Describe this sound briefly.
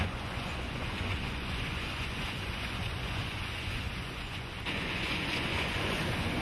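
A four-wheel-drive SUV driving through a muddy river, its tyres churning and splashing the water, with a steady low engine hum.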